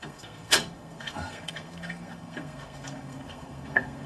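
A sharp metallic click about a second in and another near the end as a Toyota Tundra front brake caliper is fitted over the rotor onto its mount, over a faint steady hum.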